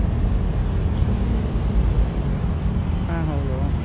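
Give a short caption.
Steady low rumble of vehicle traffic.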